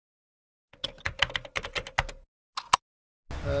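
Computer keyboard typing: a quick run of sharp key clicks for about a second and a half, then two more clicks, each set cutting off into dead silence.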